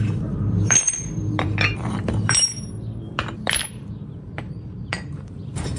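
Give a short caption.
Freshly cast aluminum ingots being knocked out of metal ingot molds and dropped onto concrete.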